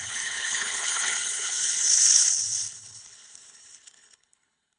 Sound effects > Natural elements and explosions
Enhanced: 467285 xfixy8 water-freezing
Enhancement and/or distortion of 467285. Used for a story to indicate freezing air.